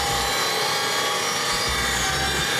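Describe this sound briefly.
Hikoki 36V brushless cordless circular saw cutting through plywood in its silent mode: the rasp of the blade through the wood over a steady, high-pitched motor whine. In silent mode the motor is a little quieter, while the cutting noise stays just as loud.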